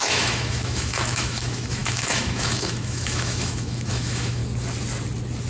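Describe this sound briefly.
Plastic wrapping crinkling as gloved hands pull it off a small plaster mould.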